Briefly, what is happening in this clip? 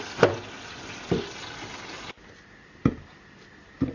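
A steady kitchen hiss with two sharp knocks. It cuts off abruptly, leaving a quieter room with soft thuds as chunks of banana are dropped into a plastic blender cup.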